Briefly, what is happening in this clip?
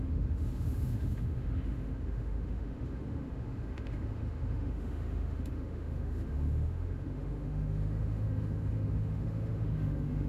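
Car engine and road noise heard from inside the moving car's cabin: a steady low rumble, the engine pitch rising and falling with the driving.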